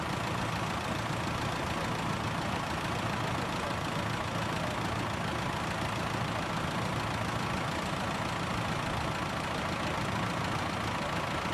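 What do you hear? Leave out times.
Several tractor engines idling and running together as a steady mechanical drone.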